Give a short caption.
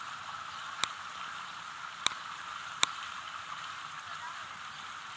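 Steady hiss of water washing along the hull of a slowly moving motor boat, with about half a dozen sharp clicks scattered through it.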